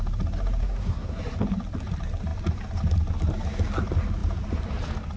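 Toy poodle puppies moving about on a carpet mat: soft pattering of paws and rustling, with a few light taps, one about one and a half seconds in and another about three and a half seconds in.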